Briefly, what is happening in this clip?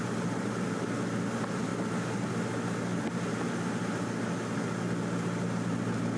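Cessna 150's Continental O-200 four-cylinder engine and propeller droning steadily in the cabin, with wind noise, as the plane descends on approach to landing.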